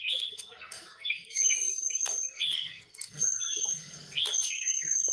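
Several caged songbirds chirping and calling, with many short repeated calls overlapping. A thin, steady high whistle-like tone comes in about a second in and holds, breaking off briefly now and then.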